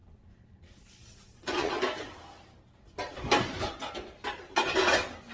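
Several bursts of clatter and rustling as things are handled and moved about on a kitchen counter.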